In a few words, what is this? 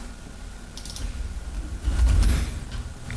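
computer clicks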